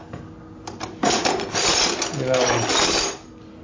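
Metal wrenches clattering and clinking as they are rummaged through in search of the right size. The rattle starts suddenly about a second in and stops shortly before the end.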